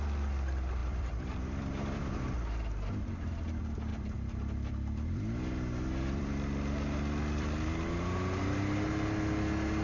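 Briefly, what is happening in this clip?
Can-Am Maverick X3 side-by-side's turbocharged three-cylinder engine running at a steady trail pace.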